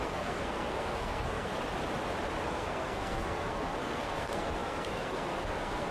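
Steady rush of water pouring over a small waterfall, an even noise that holds level throughout.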